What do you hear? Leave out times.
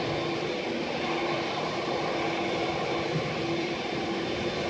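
Boeing 787-8's two GEnx-1B turbofan engines running at idle, a loud, steady jet whine over a constant rushing drone.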